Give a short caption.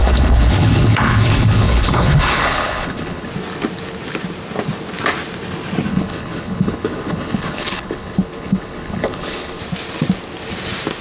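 Small plastic caulking scraper drawn along a fresh silicone bead at the tile-to-countertop joint: faint scraping with scattered sharp clicks.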